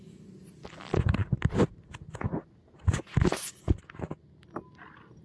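Irregular knocks and scrapes from bowls and utensils being handled on a concrete floor, several of them sharp, bunched between about a half and four seconds in.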